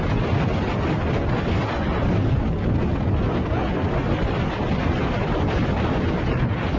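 Tornado-strength wind gusts buffeting a phone microphone: a loud, steady rush of wind noise, heaviest in the low rumble.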